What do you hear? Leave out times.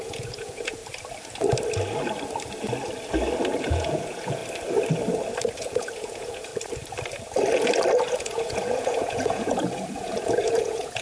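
Muffled underwater sound of moving water and sloshing surge, heard with the microphone under the surface.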